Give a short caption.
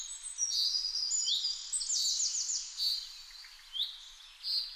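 Birdsong: several small birds chirping and trilling in a dense, overlapping chorus of short high calls that swells and thins in waves.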